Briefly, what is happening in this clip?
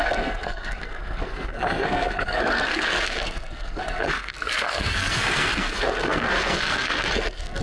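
Continuous rush and slosh of seawater around an underwater GoPro camera held just below the surface, muffled through its waterproof housing.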